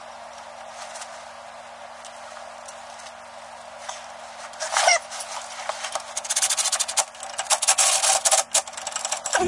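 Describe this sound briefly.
Cordless power driver running in repeated short bursts, driving in the bolts at the driveshaft's U-joint.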